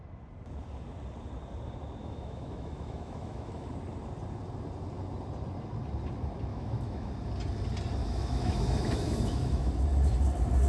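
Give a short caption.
A tram approaching.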